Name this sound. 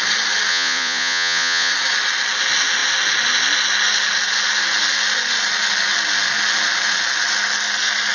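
CNC router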